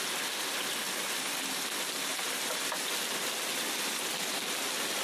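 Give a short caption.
Rain falling onto standing water in a steady hiss.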